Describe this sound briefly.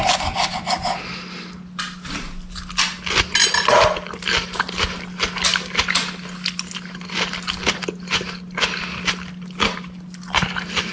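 Knife and fork cutting through a wedge of crisp iceberg lettuce on a wooden board: irregular crunching and crackling of the lettuce, with light clicks and scrapes of the cutlery.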